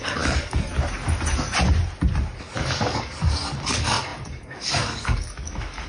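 Two dogs play-wrestling: irregular scuffling and thumping of paws and bodies on carpet, mixed with short dog noises.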